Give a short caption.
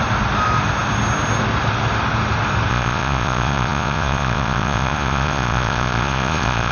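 Heavy wrecker tow truck's diesel engine running steadily while it winches a car up on its cable.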